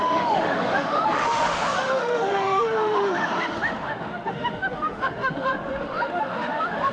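Studio audience laughing: many voices laughing together, with a few longer individual laughs in the first half.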